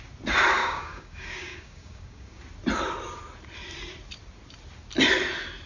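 A man breathing hard after a bout of cardio exercise, with three heavy breaths about two and a half seconds apart.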